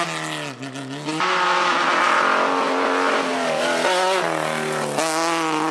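Small rally car's engine revving hard on a loose gravel stage. The engine note dips briefly as the throttle is lifted about half a second in, then pulls again with its pitch stepping between gears.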